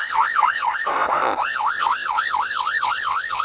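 Emergency vehicle siren on a fast yelp, its pitch sweeping up and down about four times a second. About a second in it breaks for a half-second steady horn blast, then resumes.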